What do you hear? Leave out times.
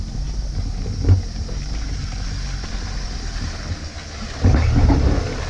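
Off-road car engine running at low revs while driving slowly over a rutted snowy track.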